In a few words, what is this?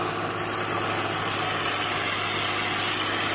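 skidder engine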